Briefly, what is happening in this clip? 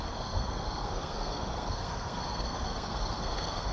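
Insects chirping.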